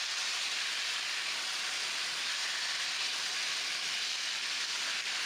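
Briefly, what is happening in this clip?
Raw fish pieces sizzling in hot oil and curry paste in a nonstick wok.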